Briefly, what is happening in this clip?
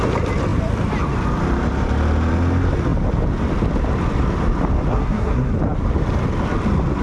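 Wind rushing over the microphone of a moving motorcycle, mixed with the low running of engines in city traffic.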